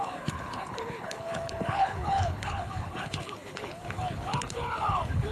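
Football players' distant shouts and calls across the pitch, faint, with a few sharp knocks from play on the field.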